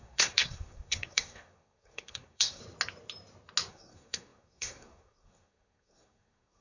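Sealing lid of a Kinder Joy egg being peeled back off its plastic tray: sharp crinkling crackles. They come thick and loud for about five seconds, then die down to a few faint ones near the end.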